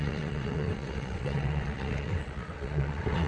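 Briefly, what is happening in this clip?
Freight boxcars rolling slowly past on the near track: a steady low rumble of wheels on rail with a few faint clicks, heard from inside a parked car.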